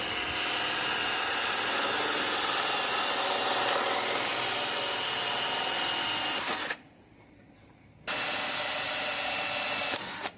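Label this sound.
hacksaw, drill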